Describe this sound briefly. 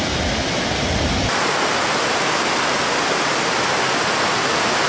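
Steady rush of a small river running over stones and through rapids, its sound changing abruptly a few times.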